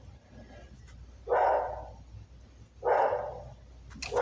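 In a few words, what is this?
dog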